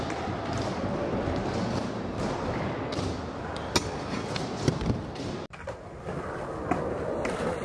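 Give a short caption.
Skateboard wheels rolling over concrete and ramp surfaces, with several sharp clacks of the board popping and landing.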